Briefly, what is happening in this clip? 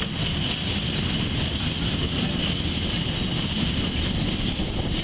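Historic steam-hauled train running steadily along the track, heard from an open carriage window, with wind rushing over the microphone.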